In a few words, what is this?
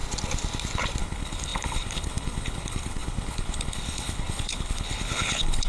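clicks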